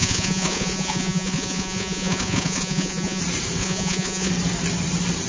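Steady low hum with a constant rushing noise from commercial kitchen equipment.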